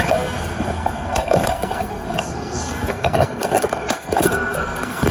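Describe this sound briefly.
Sharp plastic clicks and knocks, a handful at irregular intervals, from a toy remote-control Mario Kart car and its controller being handled to get at the battery compartment.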